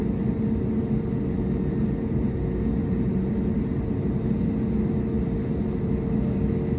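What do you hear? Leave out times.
Airbus A321neo's CFM LEAP-1A turbofan engines running at low idle, heard inside the cabin as a steady low rumble with a constant hum.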